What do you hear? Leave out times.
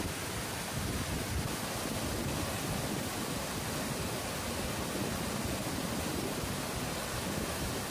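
Rushing water of a river at a waterfall, a steady, unbroken rush.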